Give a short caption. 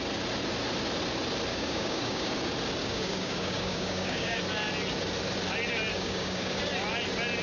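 Steady drone of a small jump plane's engine and propeller with rushing air, heard inside the cabin.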